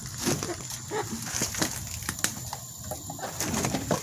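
Domestic hens coming to a pellet feeder: soft, low hen calls and a brief flutter of wings, with scattered taps and knocks on wood. The loudest knock comes right at the start.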